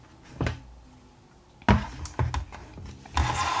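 Picture frames being handled on a tabletop: a light click, then a sharp knock about two seconds in with a few lighter clicks after it, and a brief scraping rush near the end as something slides.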